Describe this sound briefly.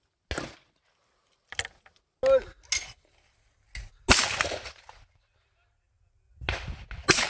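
Shotgun shots from a Beretta 686 over-and-under at clay targets.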